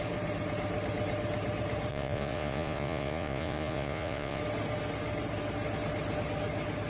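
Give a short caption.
Richpeace automatic pattern sewing machine running at a steady speed while it sews a zigzag stitch, a fast, even rattle of the needle.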